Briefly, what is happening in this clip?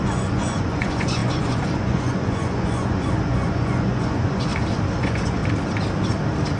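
Two American red squirrels squabbling at a wire-caged seed feeder: scattered short, sharp scratches and clicks over a steady hiss.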